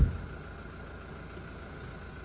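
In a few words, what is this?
car door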